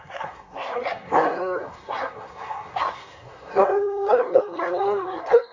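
Several excited dogs whining, yipping and howling together in greeting, with one long wavering howl from about four seconds in.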